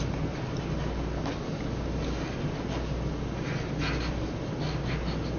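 Pencil lead scratching on paper in irregular short sketching strokes, faint, over a low steady hum.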